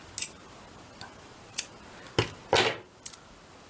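About six short, sharp clicks and rustles as small fabric scraps are handled on a wooden craft table, the loudest near three seconds in.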